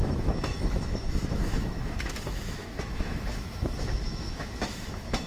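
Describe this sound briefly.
Passenger train running, heard from an open coach window: a steady rumble with the clickety-clack of wheels over rail joints.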